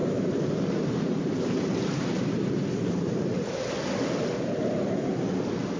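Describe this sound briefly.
Stormy sea: waves surging with wind, swelling a few times.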